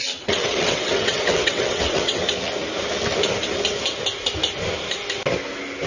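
Cashews and raisins frying in hot fat in a steel wok, with a metal spoon stirring and scraping against the pan in many sharp clicks. It starts suddenly about half a second in.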